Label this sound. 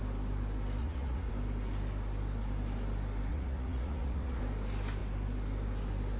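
hum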